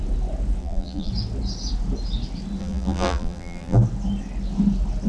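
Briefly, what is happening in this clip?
Small birds chirping in short high bursts over a steady low hum, with two sharp knocks.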